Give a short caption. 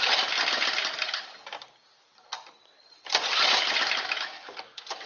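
John Deere snowblower's small engine being pull-started by its recoil starter.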